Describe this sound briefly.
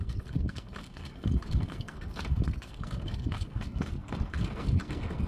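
Horse-drawn cart under way on a dirt lane: a steady rumble and rattle from the cart's wheels and frame, broken by irregular knocks from the horse's hooves.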